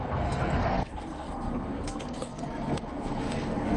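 Steady street and traffic noise with a few sharp clicks and knocks of someone opening a car door and climbing into the driver's seat.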